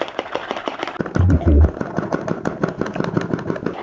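Hand-pumped foam-maker cup for facial cleanser being plunged rapidly up and down, giving a quick, even run of wet clicks about nine a second as it whips water and gel cleanser into foam.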